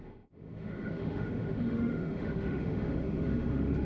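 Steady rumbling travel noise of a moving vehicle, heard from on board. The sound drops out sharply for an instant about half a second in, then carries on.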